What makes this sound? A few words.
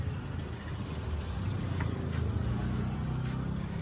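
vehicle engine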